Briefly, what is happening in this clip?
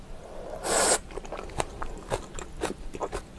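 Close-up eating sounds of spicy raw oyster salad with onions and vegetables: steady wet chewing and crunching with many small mouth clicks.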